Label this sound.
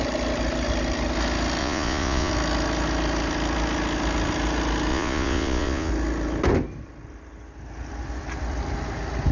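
van engine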